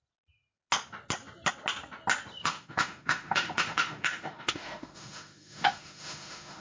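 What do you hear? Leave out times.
A small hammer knocking on pieces of teak louver frame set against a wooden block. A few sharp knocks, a brief dead gap.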